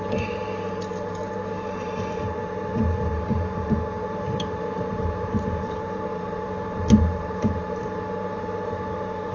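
Steady multi-tone hum from the CNC mill, with handling knocks and clicks as a small spindle fan is fitted by hand onto the spindle; a sharp click about six and a half seconds in is the loudest.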